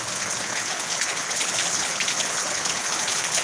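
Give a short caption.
Steady rain falling, an even hiss with many separate drops clicking close by.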